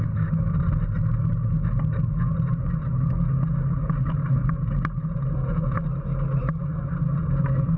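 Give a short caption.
Electric Power Racing Series car heard from its own onboard camera, driving steadily around the track: a constant low motor and drivetrain drone with frequent small rattles and clicks from the chassis and road.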